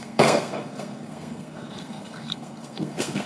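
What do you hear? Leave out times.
Metal rice-cooker pot, lid and steel tray clinking and knocking as a monkey handles them while grabbing rice. The knocks come irregularly.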